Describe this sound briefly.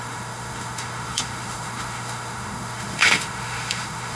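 Lego plastic pieces being handled and pressed together: scattered light clicks and taps.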